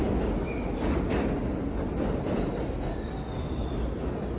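Subway train running in the station: a steady low rumble of wheels and cars with a thin, high squeal that sinks slightly in pitch over a couple of seconds, and a sharp click about a second in.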